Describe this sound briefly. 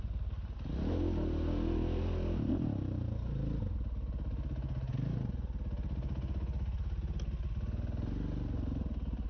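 Dirt bike engine running under load on a rough trail, the revs rising and falling in steps as the rider works the throttle and gears, heard close up from the bike. A few sharp knocks break through as it rides over bumps.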